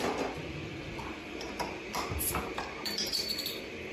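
Frozen lemon ice cubes knocking into a drinking glass. There are a few sharp clinks about two seconds in, then a cluster of ringing glass clinks about three seconds in.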